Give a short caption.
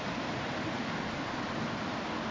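Small woodland waterfall cascading over rocks into a pool, a steady rush of water.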